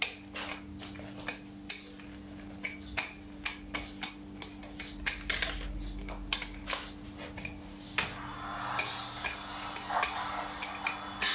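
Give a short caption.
Wooden rolling pin rolling out a sheet of dough on a granite countertop.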